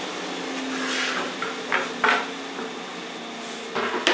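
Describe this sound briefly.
Pine boards being handled on a table saw top: several sharp wooden knocks as they are set down and slid, over the steady hum of a running shop dust collector.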